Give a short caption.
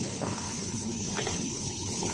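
Squash cubes with onion and garlic sizzling as they sauté in an aluminium pan, a steady frying hiss. A cooking utensil knocks and scrapes against the pan several times as it is stirred.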